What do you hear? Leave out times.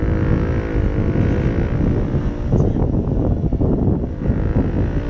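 KTM Duke motorcycle engine running at low speed.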